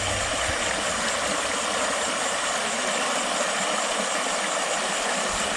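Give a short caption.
Steady rush of a shallow freshwater stream flowing over rocks, with a few soft low bumps.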